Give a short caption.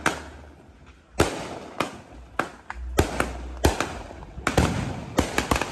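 Consumer aerial fireworks going off in quick succession.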